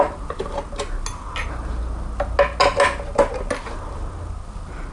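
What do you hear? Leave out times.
Hex key and metal headlight-mount hardware on a Harley-Davidson Sportster clinking and tapping while the mount bolts are loosened to lower the headlight. The clinks come irregularly.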